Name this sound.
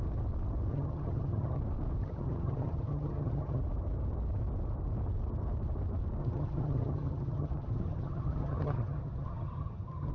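car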